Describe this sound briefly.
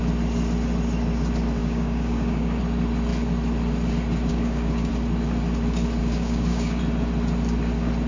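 A steady, unchanging low mechanical hum, like a motor or fan running, with a few faint ticks over it.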